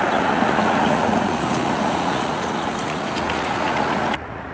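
Road traffic near the crossing: the steady noise of a passing motor vehicle's tyres and engine, which cuts off suddenly about four seconds in, leaving a quieter outdoor background.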